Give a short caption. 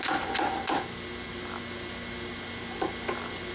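A plastic spoon knocking against a plastic baby bowl.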